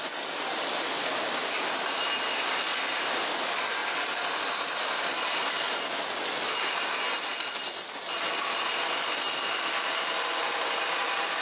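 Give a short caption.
Steady mechanical din of a tracked hydraulic excavator's diesel engine and hydraulics working as it loads soil into a dump truck, with faint high-pitched whines coming and going.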